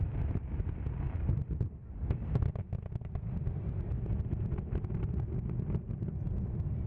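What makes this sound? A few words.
fireworks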